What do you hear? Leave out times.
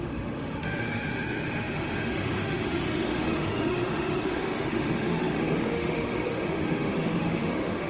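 Athens Metro train pulling out of an underground station: rumbling wheels under an electric whine that rises in pitch as it accelerates.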